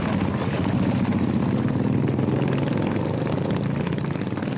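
Racing ride-on lawnmower engine running hard as the mower drives past, a steady buzzing note loudest about a second in and easing off slightly toward the end.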